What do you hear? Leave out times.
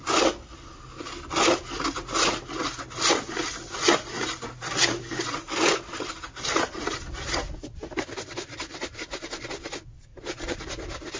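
A hand tool scraping and shaving the weathered surface of old wooden planks in repeated strokes, throwing off curled chips.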